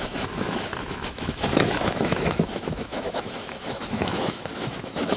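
Fingers pushing a thin dash cam power cable into the gap behind the car's floor carpet at the dashboard: irregular scraping and rustling of the cable and hand against carpet and trim.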